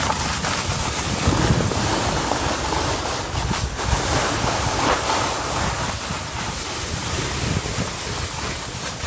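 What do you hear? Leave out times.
Wind buffeting the microphone from downhill speed, with the rushing hiss of edges sliding over packed snow.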